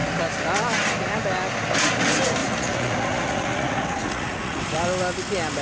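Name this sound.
vehicle traffic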